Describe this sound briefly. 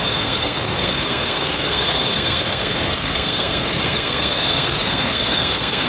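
2009 Cummins ISB 6.7L inline-six diesel engine running steadily on a test run, with a steady high whine over the engine noise.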